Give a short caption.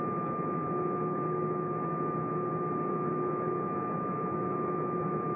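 Airbus A320 cabin noise from the engines at taxi power: a steady hum carrying a constant whine.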